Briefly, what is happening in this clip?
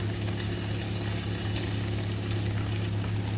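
Puris deep-frying in very hot oil in a kadhai: a steady sizzle with a few faint crackles, over a steady low hum. The oil is hot enough that the puris puff up well.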